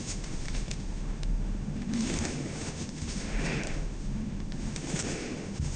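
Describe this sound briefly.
Disposable gloves rubbing and squeezing a silicone pimple-popping practice pad, with soft crinkling and scattered small clicks.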